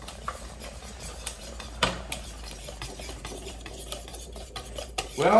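Wire whisk stirring crepe batter in a mixing bowl, with a run of light ticks and scrapes as the whisk hits the bowl's side, and one sharper knock a little after one and a half seconds in.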